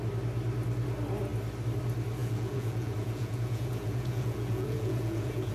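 A steady low hum that holds level throughout, with only faint sound above it.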